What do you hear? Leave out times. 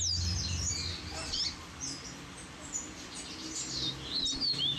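Double-collared seedeater (coleiro) singing.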